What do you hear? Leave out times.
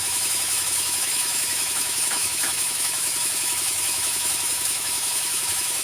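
Horizontal single-cylinder diesel engine of a portable sawmill running steadily in a fast, even thudding rhythm, with a thin steady high whine over it. The saw is not cutting, just turning over while a log is loaded.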